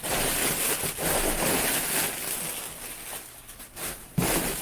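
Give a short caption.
Packing material rustling and crinkling as it is pulled out of a shipping box.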